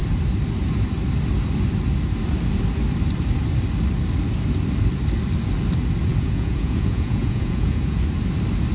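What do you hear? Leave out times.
Steady low rumble of a jet airliner's cabin noise on approach, from the turbofan engines and airflow, heard from inside the cabin beside the wing.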